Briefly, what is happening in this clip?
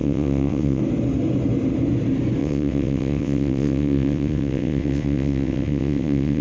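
Airliner cabin noise: a steady low rumble of engines and rushing air, heard from a window seat during the descent toward landing.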